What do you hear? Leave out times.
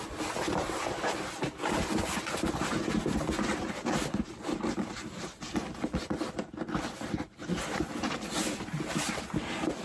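A faux-leather and canvas handbag rustling and crinkling as it is handled and shaped by hand, with scattered small clicks and knocks.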